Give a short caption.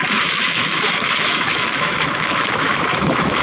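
A vehicle driving along a rough dirt track: a steady rumble with continual crackling from the tyres over stones and twigs.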